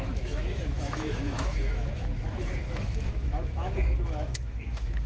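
Racing seat-harness straps and buckle being handled, with a sharp click near the end, over a steady low rumble and faint voices.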